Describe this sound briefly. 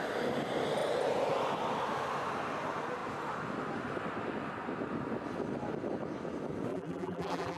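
Jet airliner engines at high power on a takeoff roll: a loud, steady rush.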